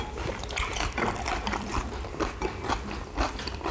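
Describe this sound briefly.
Close-miked eating of young-radish-kimchi bibim noodles.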